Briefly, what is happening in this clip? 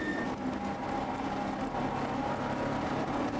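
Inside the cabin of a 1979 Porsche 930 Turbo, its air-cooled turbocharged flat-six is driven hard on track.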